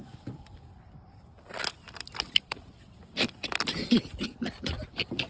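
Plastic sunscreen tube squeezed out, giving an irregular run of sputtering squirts and clicks that starts about two seconds in.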